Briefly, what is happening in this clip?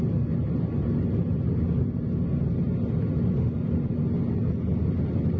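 Airbus A320 jet engines and rushing air heard inside the cabin as the plane rolls along the runway.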